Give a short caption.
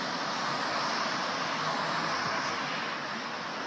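Twin-engine jet airliner on final approach passing low overhead.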